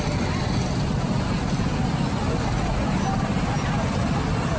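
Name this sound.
background rumble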